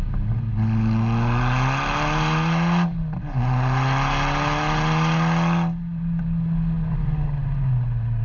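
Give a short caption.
Car engine accelerating hard and lifting off again and again, its note climbing and dropping, with a harsher, louder rasp on each of about five pulls.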